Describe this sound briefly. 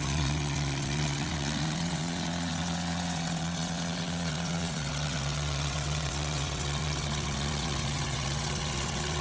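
A 5500 lb Limited class pulling tractor's engine running hard under load as it drags a weight-transfer sled down the track.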